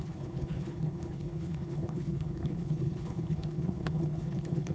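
Lepus rocket stove drawing hard with no pot on top: a steady low rumble and burble ('Bullern') from the strong draft through the vertical burn chamber, the sign of a fully caught, hot burn, with a few faint crackles from the wood.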